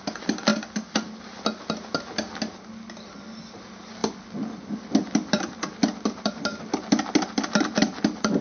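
Wire whisk beating a sour cream and egg mixture in a glass bowl, the whisk clicking against the glass. The clicks come unevenly at first, pause briefly around the middle, then run at about three or four a second.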